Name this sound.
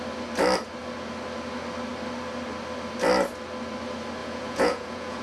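vacuum pump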